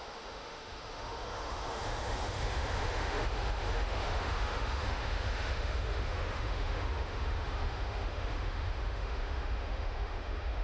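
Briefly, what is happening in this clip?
Airbus A320-200 jet engines running at taxi power.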